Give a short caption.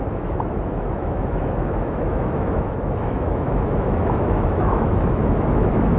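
Rushing white water below a weir, steadily growing louder as the kayak paddles into the turbulent current, with kayak paddle strokes splashing.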